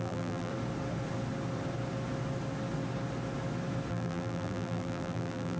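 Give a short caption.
OKK VP600 five-axis vertical machining center running, its spindle head and trunnion table moving.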